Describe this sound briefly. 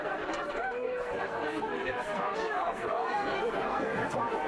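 Crowd chatter: many voices talking at once around the table.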